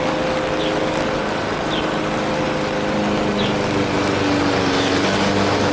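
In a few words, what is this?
engine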